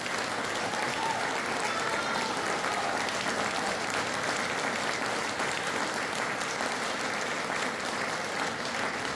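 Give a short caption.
Audience applauding, a dense, steady clapping that holds at the same loudness throughout.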